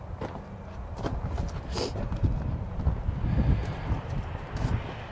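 Footsteps crunching on gravel in an irregular walking rhythm, with a steady low hum underneath.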